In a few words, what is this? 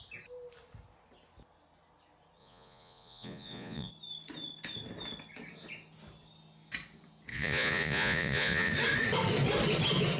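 hacksaw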